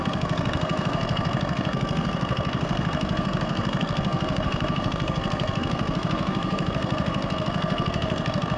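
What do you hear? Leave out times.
Single-cylinder diesel engine of a two-wheel walking tractor catching and running, with a fast, even firing beat.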